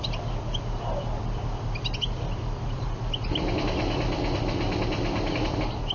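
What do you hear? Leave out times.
European goldfinches calling: short, high chirps and twitters scattered throughout, over a steady low hum.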